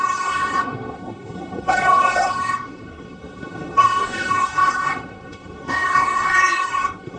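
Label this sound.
train horn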